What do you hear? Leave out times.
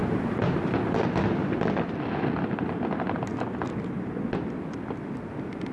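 Fireworks display.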